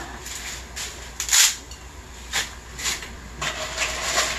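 Dry stick noodles clicking and rattling against each other and a plastic container as handfuls are pulled out: a few sharp clicks and a short rustle, the loudest about a second in.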